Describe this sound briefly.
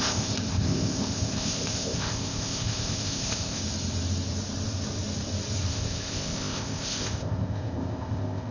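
Food sizzling over high heat: a steady hiss over a low machine hum, with a few faint clicks.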